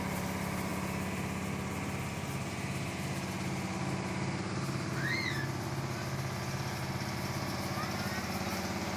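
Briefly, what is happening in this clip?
Rice mill machinery running: a large engine hums steadily at constant speed, with a fixed low drone and several steady higher tones.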